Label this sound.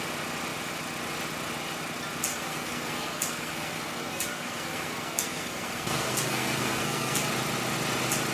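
generator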